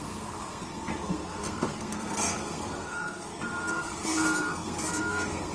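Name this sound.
backup alarm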